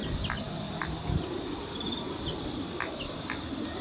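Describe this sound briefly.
Insects calling in a steady, high-pitched chorus with a fast pulsing rhythm, with a few small clicks.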